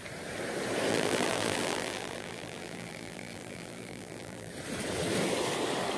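Small waves breaking and washing up a sand beach, the surf swelling about a second in and again near the end.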